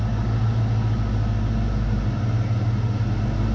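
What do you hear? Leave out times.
A 1971 Pontiac Ventura's engine idling steadily on a cold start, fed by a freshly rebuilt carburetor with its choke closed.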